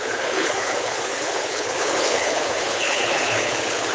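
Steady, even hiss of background noise in a large exhibition hall, like air handling, with a brief faint high tone about three seconds in.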